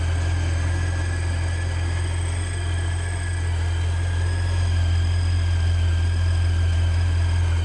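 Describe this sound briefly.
Supercharged Porsche 928 V8 idling steadily, with a steady high whine over the low, even engine note. The engine is running really nice after the supercharger installation.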